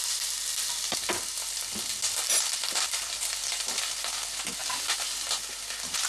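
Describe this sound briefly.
Sliced onions sizzling in oil in a stainless steel pan, with a steady hiss and scattered crackles and pops.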